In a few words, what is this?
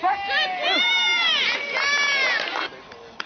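players shouting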